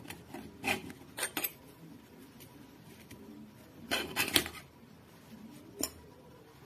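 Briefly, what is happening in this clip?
Metal spoon scraping and tapping against a mini idli pan as cooked chitoi pitha cakes are pried out of its cups.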